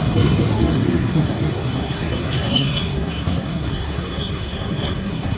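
Outdoor background: a steady low rumble with a few faint, short high chirps in twos and threes, about a second in and again past the middle.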